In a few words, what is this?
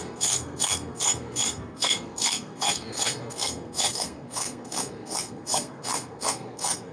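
fried snack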